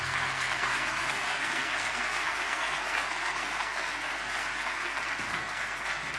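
Concert hall audience applauding steadily at the end of a choir piece, the clapping easing off slightly near the end.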